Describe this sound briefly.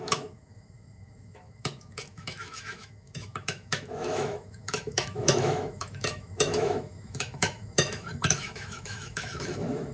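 Metal spoon stirring thick yogurt in a ceramic bowl: quick clinks and wet scraping against the bowl, over and over.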